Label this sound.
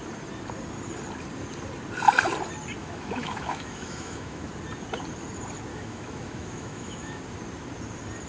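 wading water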